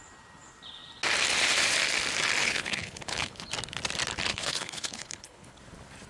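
A few short bird chirps, then a plastic zip-lock bag crinkling loudly as it is handled. The crinkling starts suddenly about a second in and runs for about four seconds as dense, sharp crackles.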